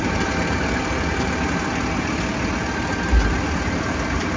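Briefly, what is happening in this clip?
An engine idling steadily at a fairly low level.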